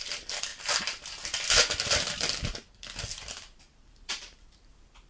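Foil wrapper of a Donruss football trading-card pack being torn open and crumpled: a dense crinkling, loudest about two seconds in, that dies down after about three seconds. A few light clicks follow as the cards are handled.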